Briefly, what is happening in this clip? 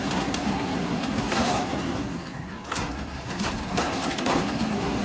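Natural-gas-powered automated side-loader garbage truck running, its hydraulics whining up and down in pitch as it creeps forward, with repeated short air-brake hisses and clunks.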